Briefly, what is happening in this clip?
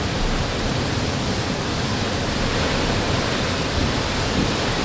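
Strong storm wind gusting across the microphone, a steady rushing noise with heavy low buffeting, from the gust front of an approaching line of thunderstorms.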